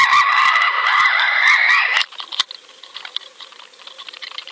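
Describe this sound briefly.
Muffled whine and rushing heard through the waterproof housing of an underwater camera on a fishing line as the rig moves through the water. The whine edges slightly up in pitch, with scattered clicks.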